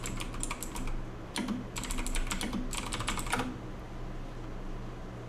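Fast typing on a computer keyboard in three quick runs of key clicks, stopping about three seconds in; after that only a faint steady hum remains.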